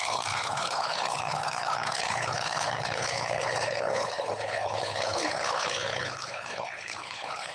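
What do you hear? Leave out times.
Battery-powered toy trains running on plastic track.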